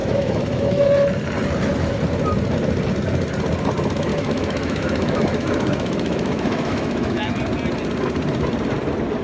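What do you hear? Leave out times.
A passenger vehicle running steadily.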